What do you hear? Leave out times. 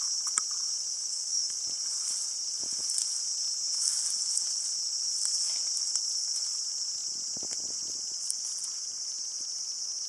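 Steady, high-pitched drone of a chorus of summer insects, with irregular rustles, scrapes and clicks of a gloved hand digging through leaf litter and soil for earthworms.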